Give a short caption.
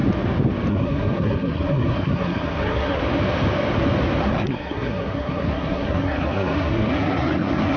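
Electric locomotive running along the tracks and passing close by: a loud steady running noise.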